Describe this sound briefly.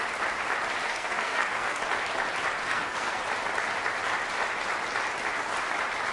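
Audience applauding steadily and without a break.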